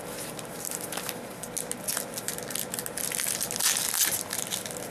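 Plastic wrapper of a hockey trading-card pack being crinkled and torn open by hand, in irregular crackles with the loudest bursts about two thirds of the way in and again near the end.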